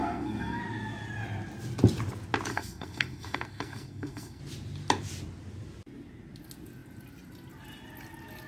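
Hard plastic clicks and knocks as the fuel cap of a DeWalt DW5200 gasoline chainsaw is handled and unscrewed, the sharpest about two and five seconds in, then fuel mix trickling faintly into the tank. A short pitched call, like a pet's cry, sounds near the start.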